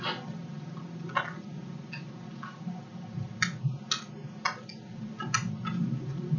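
Light, sharp clicks, about nine of them at irregular intervals and clearest in the second half, over a steady low hum.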